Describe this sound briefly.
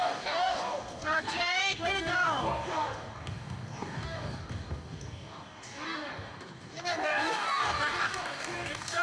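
A basketball being dribbled on a hardwood gym floor during a youth game.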